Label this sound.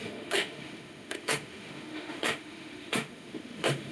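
magnetic balls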